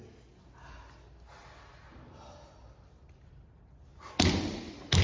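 Kendo sparring on a wooden floor: after a quieter few seconds, a loud sharp crack and thud of a foot stamp and bamboo shinai strike about four and a half seconds in, then two more quick impacts under a second later.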